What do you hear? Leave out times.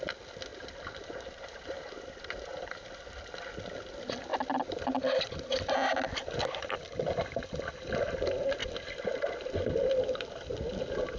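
Water sloshing and splashing around a small fishing boat, with scattered sharp knocks and a steady hum underneath.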